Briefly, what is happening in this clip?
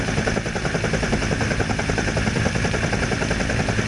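Helicopter in flight: steady rotor chop and engine noise, a rapid, even beating. It is picked up by a camera mounted outside on the skid.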